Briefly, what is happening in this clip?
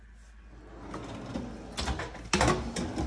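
Kitchen drawers on sliding runners.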